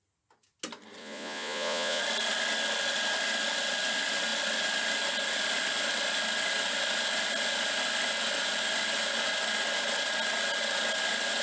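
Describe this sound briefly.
Milling machine running.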